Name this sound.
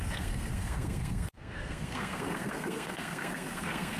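kayak paddle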